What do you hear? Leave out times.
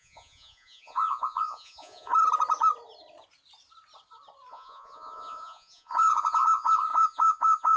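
Zebra dove (perkutut) singing.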